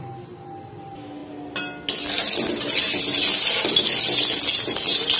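Hot mustard oil in a kadai sizzling as turmeric is stirred in with a spatula. A short metal clink of the spatula on the pan comes just before a loud, even sizzle starts abruptly about two seconds in.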